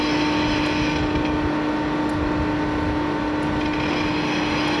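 Railway snowplow train running steadily: a constant engine hum over a broad rumbling noise.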